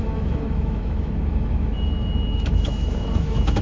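Automatic car wash spraying water hard against the side of the car, heard from inside the cabin as a steady rumble. A thin steady high tone joins about halfway in, with a few light knocks.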